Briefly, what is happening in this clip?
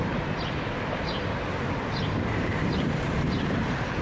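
City street noise.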